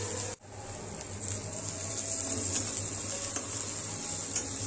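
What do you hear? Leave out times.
Chopped onion and vegetables sizzling in hot oil in a metal kadai, with a metal spatula scraping and clicking against the pan as they are stirred.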